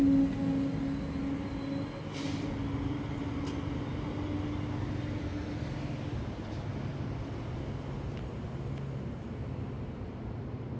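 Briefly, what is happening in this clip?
Exo commuter train of bilevel coaches pulling into the platform and coming to a stop.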